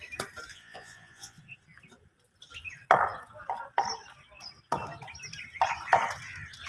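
Light clinks of a steel tray as spices are tipped off it into a large aluminium cooking pot. From about two and a half seconds in come several loud, short, harsh sounds, one after another.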